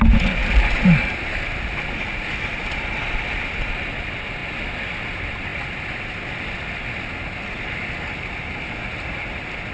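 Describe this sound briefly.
River water rushing past an inflatable raft on a rapid-strewn stretch, a steady even hiss.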